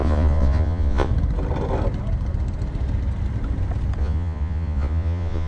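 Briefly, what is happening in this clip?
Harley-Davidson Sportster's air-cooled V-twin engine running at low speed as the motorcycle rolls slowly to a stop.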